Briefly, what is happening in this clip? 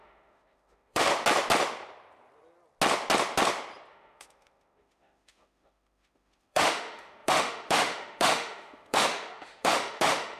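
Pistol shots fired in quick strings of two to seven.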